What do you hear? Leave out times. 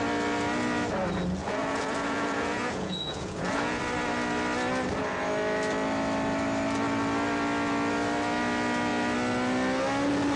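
Rally car engine heard from inside the cockpit, running hard at high revs the whole time.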